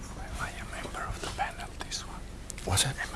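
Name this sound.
murmuring voices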